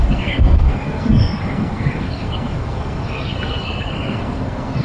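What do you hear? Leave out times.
Backyard songbirds chirping and singing on and off.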